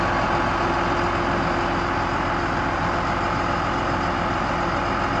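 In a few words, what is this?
truck engine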